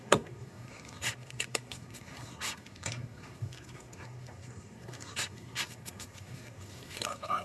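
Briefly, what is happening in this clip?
Papers and drawing pins being taken off a cork pin board: scattered clicks and paper rustles.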